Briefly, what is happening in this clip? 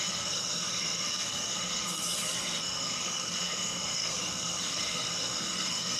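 A steady drone of several held tones, high and low together.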